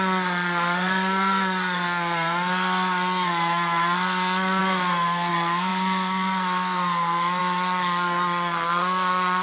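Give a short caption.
Chainsaw running steadily at high revs for the whole stretch, its pitch wavering slightly up and down as the load changes.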